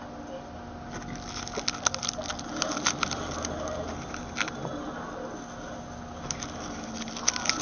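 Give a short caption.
A garlic bulb being broken apart into cloves by hand on a wooden cutting board: irregular crackling and rustling of the papery skin, with small clicks as cloves snap off and are set down.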